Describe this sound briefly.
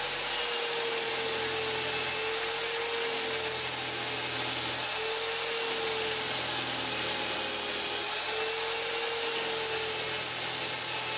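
A stiff hand brush scrubs a rusty scissor blade in rapid strokes, in uneven bursts with short pauses.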